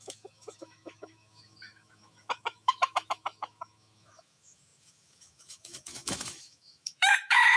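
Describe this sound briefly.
Red junglefowl rooster clucking in a quick series.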